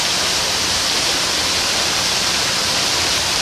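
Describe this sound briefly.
Steady hiss of rushing water, even and unbroken.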